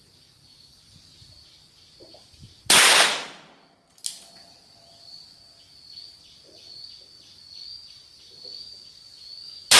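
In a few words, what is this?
revolver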